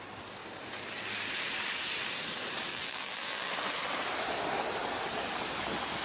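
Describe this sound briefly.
Traffic on a wet, slushy road: car tyres hiss past as a Flexity Outlook streetcar runs by on its rails.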